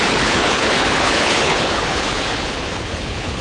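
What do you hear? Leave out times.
Sea surf.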